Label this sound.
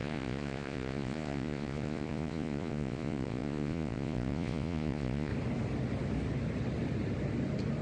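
ambient noise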